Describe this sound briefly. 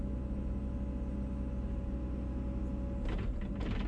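Caterpillar excavator running under load, heard from inside the cab: a steady diesel rumble with a constant whine over it. Several sharp clunks and scrapes mark the bucket digging through snow and dirt.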